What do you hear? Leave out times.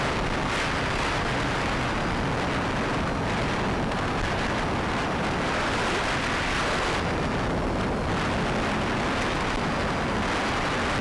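Loud, steady roar of wind and airflow buffeting the microphone of a camera flying high over the sea, with no distinct tones or separate events.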